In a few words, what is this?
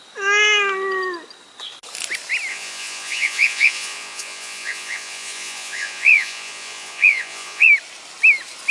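cat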